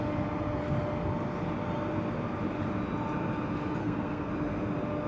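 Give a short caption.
Four Lycoming ALF 502 turbofan engines of a British Aerospace 146-200 running at taxi power: a steady rush with a held humming whine.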